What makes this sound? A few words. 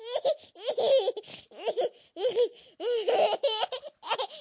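laughter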